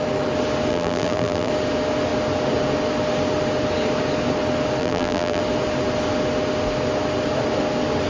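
Steady machine hum and hiss with one constant high tone from a laser denim-finishing machine running while its beam traces over the fabric to burn a fade pattern.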